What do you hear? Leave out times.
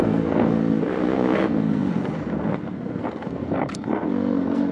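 Dirt bike engine close to the microphone, revving up and easing off again and again as it rides a rough trail, its pitch rising and falling with each swell. Knocks and clatter from the bumpy ground and wind flapping on the microphone run through it.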